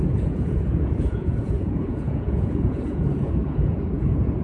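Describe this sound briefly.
Steady low rumble inside a high-speed train carriage as the train runs at speed.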